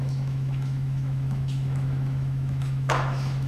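Computer keyboard typing: scattered faint key clicks with one louder, sharper click about two and a half seconds in, over a steady low electrical hum.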